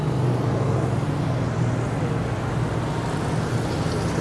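Street traffic noise: a vehicle engine running steadily close by, a constant low hum over the road noise.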